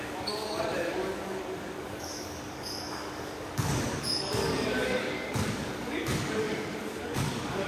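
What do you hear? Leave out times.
A basketball bouncing and thudding on an indoor court floor, in irregular strikes through the whole stretch, with echo from the hall.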